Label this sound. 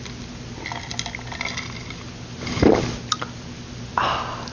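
chewing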